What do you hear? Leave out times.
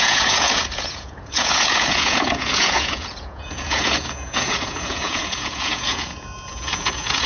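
Redcat electric RC rock crawler driving over snowy rocks and dry leaves: a faint steady motor whine under the crunching and scrabbling of its tyres.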